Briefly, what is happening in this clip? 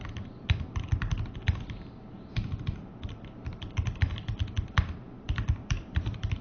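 Typing on a Kbdfans Tofu60 mechanical keyboard with a brass plate, case foam, lubed Durock L7 linear switches with switch films, and PBT keycaps: a dense, continuous run of keystrokes. There are a few short pauses.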